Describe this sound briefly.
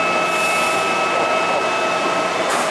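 A Taipei MRT C321 electric train standing at the platform with a steady electrical whine.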